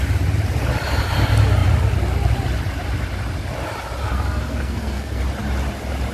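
Wind buffeting the microphone over the steady rush of the River Severn in flood, its fast brown water swirling past half-submerged trees.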